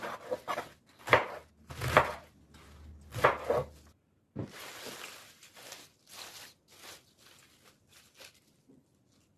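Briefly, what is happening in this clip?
Kitchen knife chopping a raw white cabbage on a wooden table: crisp, crunchy cuts through the leaves at an uneven pace, with rustling as the loose leaves are gathered and handled.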